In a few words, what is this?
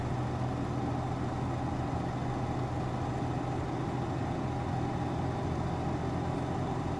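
bus engine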